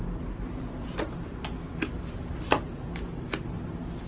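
About seven short, sharp clicks at irregular intervals over quiet room tone, the loudest a little under three seconds in.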